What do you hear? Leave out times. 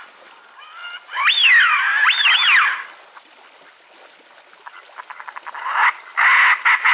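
Ducks calling.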